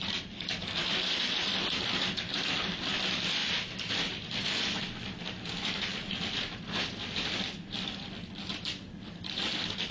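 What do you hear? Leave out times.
Papers and packaging being handled at a table by gloved hands.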